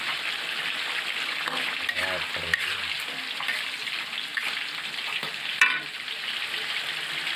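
Sliced jengkol in sweet soy and chili sauce sizzling in a wok while a metal spatula stirs and scrapes it, with small clicks. About five and a half seconds in, the spatula knocks once sharply against the wok with a short ring.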